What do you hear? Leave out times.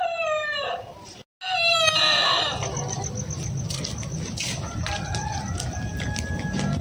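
Chicken calling.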